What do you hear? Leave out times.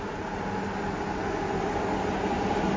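HŽ Cargo electric locomotive hauling a train of tank wagons, approaching and passing.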